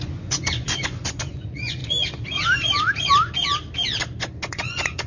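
Indian ringneck parrot (rose-ringed parakeet) calling: a few short, sharp squawks about half a second in, then a rapid run of rising-and-falling chirps.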